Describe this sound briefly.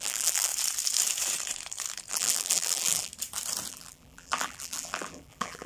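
Crinkling of a clear plastic bag and rustling of a cloth pouch as a folding knife is unwrapped by hand.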